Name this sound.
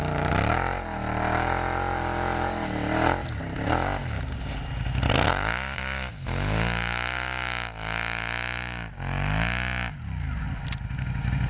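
ATV engine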